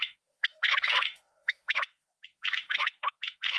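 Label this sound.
quail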